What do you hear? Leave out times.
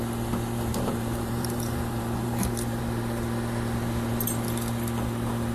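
A key ring jangling while a key is worked in the trunk lock of a 1955 Chevrolet Bel Air, with scattered small metallic clicks, over a steady low hum.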